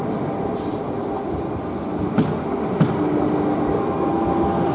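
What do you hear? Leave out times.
Trenitalia Minuetto multiple unit pulling out past the platform: steady running noise with a faint motor whine, and its wheels clicking over a rail joint in pairs, one click per bogie. The pairs come slightly closer together as the train gathers speed.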